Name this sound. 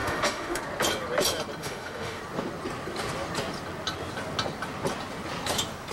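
steam train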